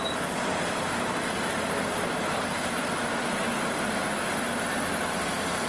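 Komatsu D375A crawler bulldozer working, its large diesel engine and running gear making a loud, steady machine noise as it pushes a load of rock and earth.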